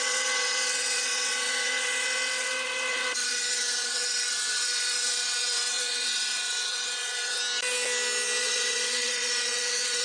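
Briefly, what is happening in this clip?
Thickness planer running with a steady whine and hiss as its cutterhead shaves a wooden board fed through the rollers; the sound shifts abruptly several times.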